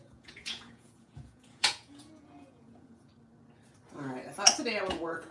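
Two or three light, sharp clicks of small objects being handled on a tabletop, then a woman starts speaking a little over halfway through.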